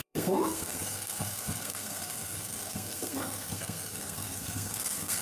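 Shallots, garlic and tomatoes frying in oil in a stainless steel pot, a steady sizzle.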